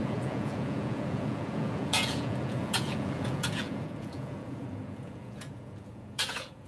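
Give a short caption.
Metal spatula scraping and clinking against a wok and a ceramic bowl as stir-fried squid and napa cabbage is scooped out, in scattered separate strikes.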